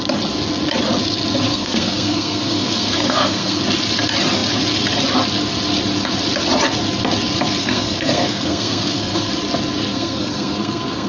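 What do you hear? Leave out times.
Potato slices frying in oil with onion and tomato in a pressure cooker pot: a steady sizzle.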